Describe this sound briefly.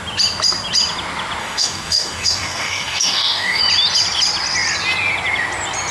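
Several small birds singing together: varied warbling phrases and quick, high repeated trills throughout.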